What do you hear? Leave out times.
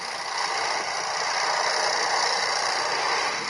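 Steady rushing jet-engine noise from a Delta Airbus A330-200 moving along the runway for takeoff.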